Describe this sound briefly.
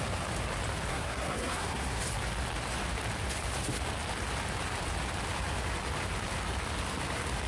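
Steady rain falling outdoors, a continuous even hiss with a low rumble underneath.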